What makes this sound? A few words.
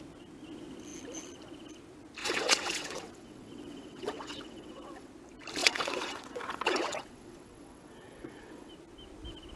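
fish splash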